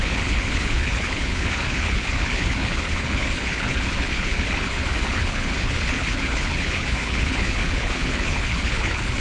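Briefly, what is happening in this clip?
Small rocky garden waterfall splashing steadily into a pond, an even hiss of falling water.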